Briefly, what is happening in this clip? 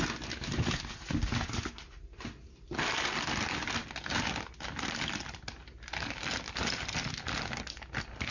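Plastic parts bags and bubble wrap crinkling and rustling as they are handled and lifted out of a cardboard box, in irregular bursts.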